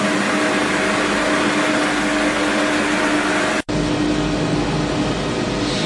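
Electric arc furnace running with its arcs drawing kiloamp currents: a steady dense noise with a steady electrical hum. The sound drops out for an instant about three and a half seconds in and then resumes, with a stronger low rumble.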